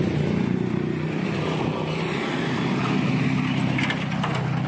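An engine running steadily at an even speed, with a few light clicks about four seconds in.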